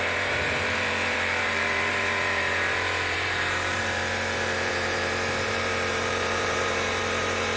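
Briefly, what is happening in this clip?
A steady mechanical drone, a motor or engine running at constant speed with several unchanging hum tones over a noisy hiss.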